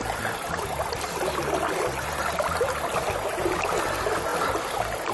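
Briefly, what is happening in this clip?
Small river's current flowing and gurgling steadily over a shallow riffle.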